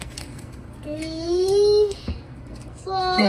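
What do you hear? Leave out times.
A young child singing wordlessly, in a series of long held high notes with short breaks between them.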